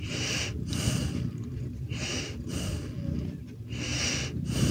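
Slow, steady breathing close to the microphone: each breath is a pair of soft airy hisses, in and out, about every two seconds, over a faint low rumble.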